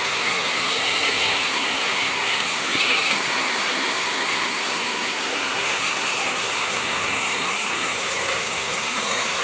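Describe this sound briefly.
Black Sea surf washing onto a rocky shore and sandy beach, a steady hiss of small waves.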